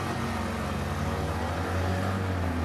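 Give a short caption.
A motor vehicle's engine close by on a city street.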